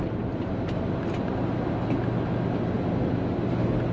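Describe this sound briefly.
Hino tractor-trailer truck heard from inside its cab while cruising on an expressway: a steady engine drone and road noise, with a few scattered sharp clicks and rattles.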